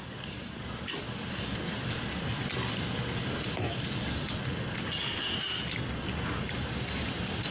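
Close-miked eating: wet chewing of a spoonful of food, with a few sharp clicks and a brief clinking of a metal spoon against the bowl a little after five seconds in.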